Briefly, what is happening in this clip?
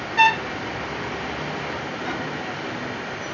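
Steady road-traffic and vehicle engine noise.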